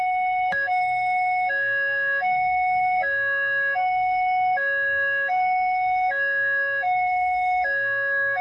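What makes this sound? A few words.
crossing alarm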